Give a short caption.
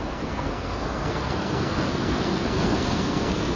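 Sea surf washing and breaking against a rocky shoreline.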